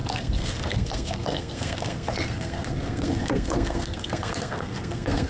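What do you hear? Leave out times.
A German Shepherd biting and chewing a slice of pizza, with irregular crunches and clicks of teeth on the crust throughout. A faint steady hum runs underneath.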